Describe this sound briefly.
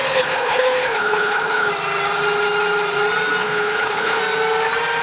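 Electric meat grinder running with a steady motor whine as food is pressed down its feed tube with the plunger.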